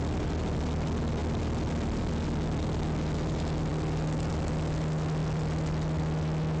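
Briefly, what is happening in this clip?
Piper Archer's four-cylinder Lycoming engine and propeller running steadily at climb power, a loud continuous drone heard from inside the cabin.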